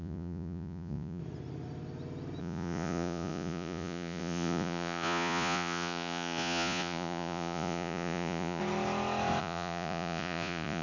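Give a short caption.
Audi Coupé car engine accelerating hard past on a track.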